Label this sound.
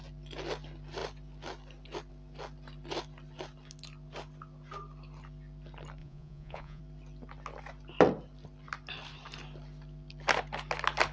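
chewing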